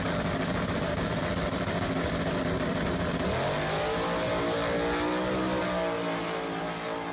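Drag-racing car's engine held at high, steady revs on the starting line. About three and a half seconds in it launches: the engine note dips, then climbs as it pulls away down the strip, and it fades near the end.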